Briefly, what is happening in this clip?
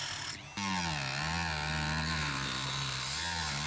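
Dremel rotary tool with a small cut-off disc grinding through the body of a round plastic gas lighter to get at its filler valve: three long stretches of loud cutting, with a steady high whine in the gaps between them.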